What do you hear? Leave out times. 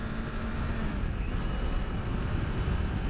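Kawasaki Z400's 399 cc parallel-twin engine running at a steady cruise under the rider, mixed with heavy wind and road rumble.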